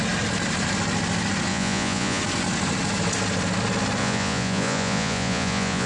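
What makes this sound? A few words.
car engine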